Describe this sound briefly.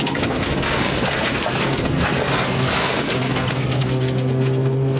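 Rally car engine pulling hard on a gravel road, heard from inside the cabin, with gravel and tyre noise under the car.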